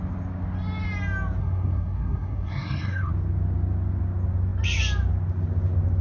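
Orange tabby cat meowing four times, each call high and falling in pitch, spaced about one and a half to two seconds apart. A short rushing noise comes with the last two meows.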